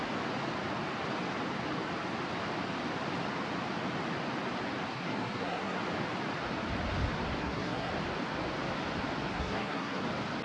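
River water rushing over rocks in a shallow riffle, a steady rush of noise, with one brief low thump about six and a half seconds in.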